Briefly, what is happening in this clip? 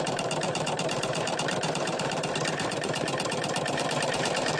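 Toy washing machine's small electric motor running steadily with a fast, even buzzing rattle as its drum spins paper prisms.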